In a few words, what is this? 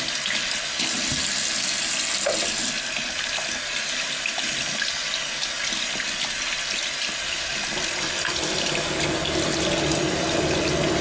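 sink tap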